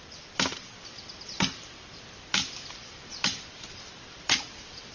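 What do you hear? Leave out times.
Machete blade chopping at a green bamboo pole.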